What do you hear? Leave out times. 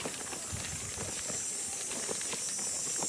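Stroller wheels rolling over a gravel path, a steady crunch of many small crackles.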